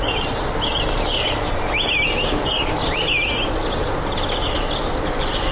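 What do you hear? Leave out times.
Blue tits and great tits, adults with fledgling young, chirping without pause in dense, overlapping short high calls.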